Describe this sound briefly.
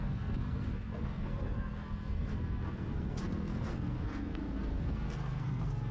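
Motorcycle engine running steadily with a low hum and rumble, with scattered knocks and rattles as the bike rides over a rough, rocky track.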